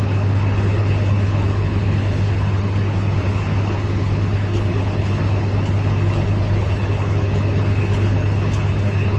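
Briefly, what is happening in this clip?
A steady low hum under a constant rushing noise, unchanging throughout.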